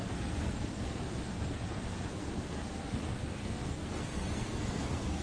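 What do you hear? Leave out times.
Waterfall pouring into a rock pool, with turbulent whitewater churning below it: a steady, unbroken rush of water.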